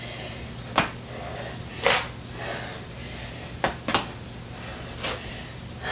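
A person breathing hard in short puffs while doing crab dips, with a few sharp clicks, two of them close together about three and a half seconds in.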